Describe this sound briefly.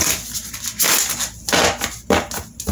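A deck of tarot cards shuffled by hand: spells of rapid papery flicking and slapping, broken by short pauses.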